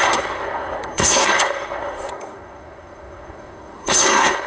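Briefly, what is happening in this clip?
9mm semi-automatic carbine gunshots.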